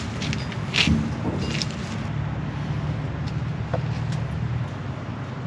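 A few rustles and knocks, the loudest about half a second in, like footsteps and handling in grass. Then a low steady rumble.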